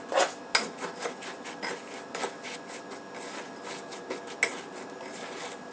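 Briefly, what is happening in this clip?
Metal spoon stirring and scraping crushed speculoos biscuits moistened with melted butter in a glass bowl, with clinks of the spoon against the glass.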